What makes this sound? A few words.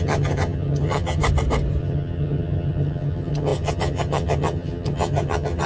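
scratch-off ticket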